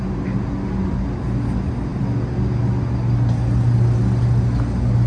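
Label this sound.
machine hum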